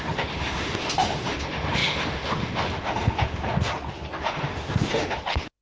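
Dog eating dry kibble: faint, irregular crunching and small clicks throughout, with a sharper click near the end.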